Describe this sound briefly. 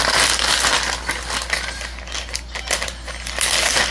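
Plastic mailer bag crinkling and rustling as it is handled and pulled open, with a few sharper crackles along the way.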